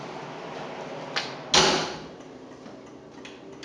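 Oven door shut with a loud thump a little under two seconds in, just after a sharp click. A few faint clicks follow near the end.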